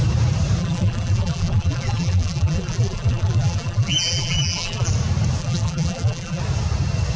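Outdoor ambience: a steady low rumble throughout, with two short, high chirps about four seconds in.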